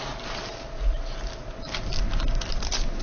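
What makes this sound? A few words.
card pack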